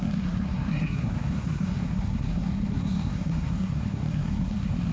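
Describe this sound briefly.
Kawasaki Z900's 948 cc inline-four engine idling steadily through an aftermarket Akrapovic exhaust, with no revving.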